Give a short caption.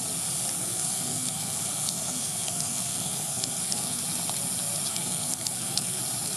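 Fried rice sizzling and crackling in a pan over a camping stove.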